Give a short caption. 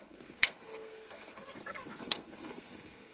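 Staple gun driving staples through chicken wire into a wooden coop frame.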